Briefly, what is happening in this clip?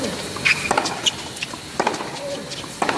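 Tennis rally on a hard court.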